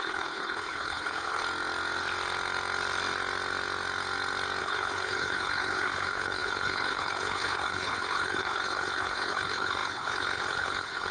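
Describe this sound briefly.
Mini bike's 212 cc single-cylinder engine running under way.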